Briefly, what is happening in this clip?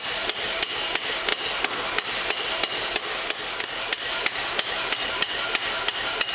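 Pneumatic power hammer striking a red-hot bar between its dies in a fast, even run of blows, over the steady hum of the machine running, as the bar is forged out into a long stem.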